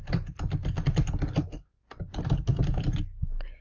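Computer keyboard typing: rapid keystrokes in two runs with a short pause about halfway, as a two-word title is typed in.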